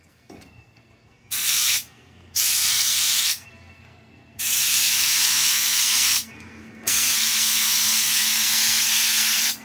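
Compressed-air spray gun spraying Raptor bed-liner coating in four hissing bursts. The first two are short; the last two last about two and three seconds. Each one starts and stops sharply as the trigger is pulled and let go.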